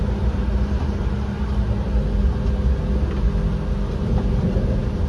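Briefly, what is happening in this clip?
Engine and road noise of a vehicle driving slowly, heard from inside the cab: a steady low rumble with a few held engine tones.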